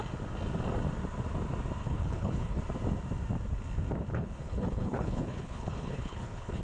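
Wind buffeting the microphone on a moving motorcycle, with the engine running and the tyres on a rough dirt track beneath it.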